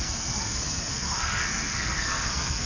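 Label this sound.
insects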